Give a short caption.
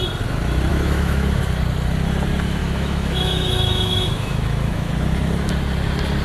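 Riding a motor scooter slowly through city traffic: a steady low rumble of engine, road and wind noise.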